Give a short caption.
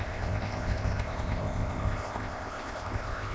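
Vintage tractor engines running steadily while pulling ploughs, with a heavy low rumble.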